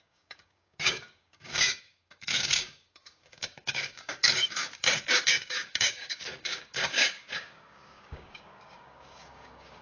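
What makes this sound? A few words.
metal file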